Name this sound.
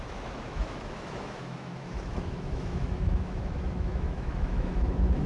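outboard motor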